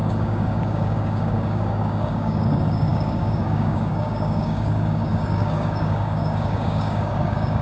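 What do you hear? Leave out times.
Yanmar AW70V combine harvester's diesel engine running steadily as the tracked machine drives down loading ramps off a truck.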